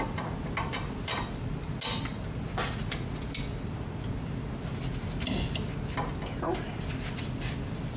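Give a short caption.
Small wrench clinking and ticking against the brake-line nuts on a master cylinder as they are loosened: scattered light metallic clicks.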